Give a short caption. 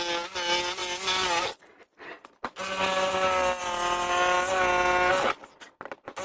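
Milwaukee M12 Hackzall one-handed reciprocating saw running, its blade cutting through a motorcycle saddlebag lid along a template with a buzzing whine.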